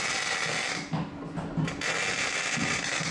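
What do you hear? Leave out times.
Electric arc welding on a steel differential housing.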